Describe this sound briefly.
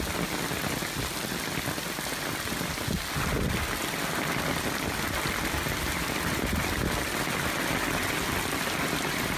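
Heavy typhoon rain pouring steadily.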